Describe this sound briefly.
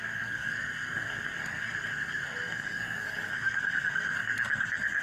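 Frogs calling in a rapid pulsed trill.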